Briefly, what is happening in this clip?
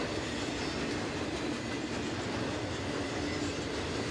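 Double-stack intermodal container cars rolling past at close range: a steady rumble of steel wheels on rail, with scattered sharp clicks from the wheels and couplings.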